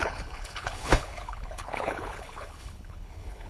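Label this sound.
water splashing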